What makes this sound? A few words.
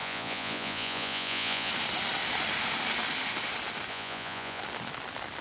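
rain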